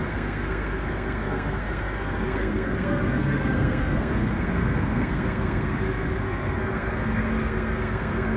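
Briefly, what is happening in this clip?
Motor yacht under way: a steady engine hum with a constant rushing noise of wind and water past the boat, and faint voices of passengers now and then.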